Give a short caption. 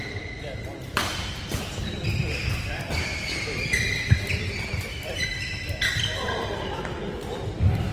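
Badminton being played: sharp racket hits on the shuttlecock, shoes squeaking on the court mat, and thudding footfalls from players moving about the court.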